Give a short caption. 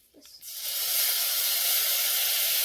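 Minced garlic sizzling in butter browned on high heat in a nonstick pot.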